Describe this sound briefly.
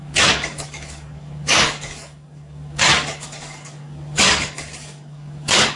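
Handgun fired repeatedly in a small room.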